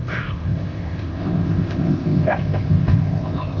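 A motor vehicle engine running with a steady low hum that gradually grows louder. A man starts speaking right at the end.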